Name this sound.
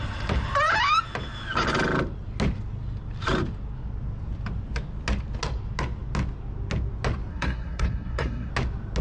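hammer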